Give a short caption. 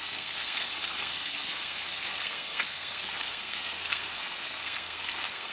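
Fish cakes frying in hot oil in a skillet.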